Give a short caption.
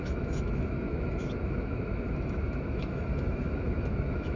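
Steady low rumble and hum inside an idling car, with faint scattered clicks from chewing and handling fried chicken and fries.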